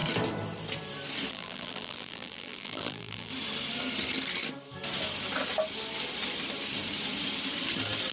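Plarail battery toy trains running on plastic track, their small motors and gears whirring steadily, while trains tip off the end of the raised track and clatter onto a pile of plastic toy trains, with about three sharp clattering crashes.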